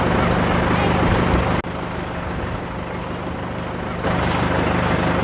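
A large vehicle's engine idling steadily. Its level drops suddenly about one and a half seconds in and comes back up about four seconds in.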